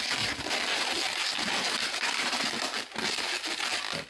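Latex modelling balloons rubbing against each other and against the hands as they are twisted and turned: a dense, continuous rubbing rustle with many small sharp clicks.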